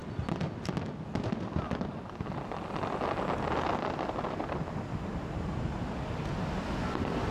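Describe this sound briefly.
Aerial firework shells bursting in rapid volleys of sharp bangs and crackles.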